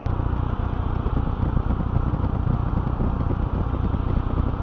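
Steady rumble of road and tyre noise from a car driving on a rain-wet highway, heard from inside the car through a dashcam. It starts abruptly a moment in.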